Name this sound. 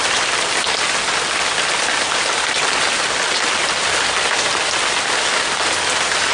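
rain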